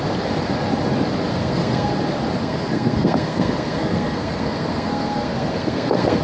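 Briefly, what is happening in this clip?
Wind buffeting the microphone over a steady low rumble, with a faint hum coming and going.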